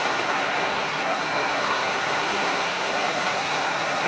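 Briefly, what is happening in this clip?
A small engine running steadily at a constant speed, with a steady hum and whine; it starts abruptly.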